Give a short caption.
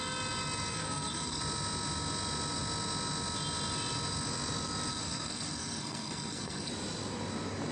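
Emerson 5.5-ton heat pump water-heating unit running.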